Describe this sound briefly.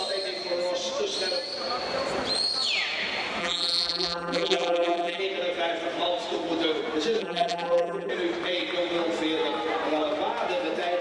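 Spectators cheering and shouting in an indoor swimming pool hall during a race finish.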